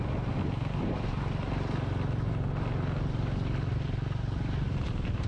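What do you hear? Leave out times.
Motorcycle engine running steadily, heard from on the moving bike.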